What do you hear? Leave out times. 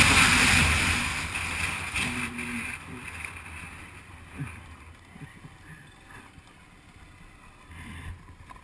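Steady wind rush and the single-cylinder engine of a Honda CG 150 motorcycle running at road speed.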